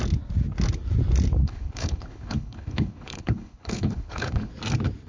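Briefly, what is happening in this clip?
Socket ratchet wrench with a 13 mm socket clicking through repeated back-and-forth strokes as it tightens the negative terminal clamp on a generator battery.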